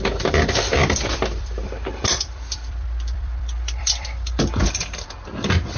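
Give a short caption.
Small clicks, taps and rattles of plastic refrigerator fan-housing parts and small screws being handled.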